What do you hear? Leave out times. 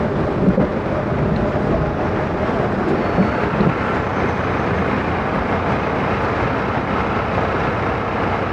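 Traffic heard from a bicycle.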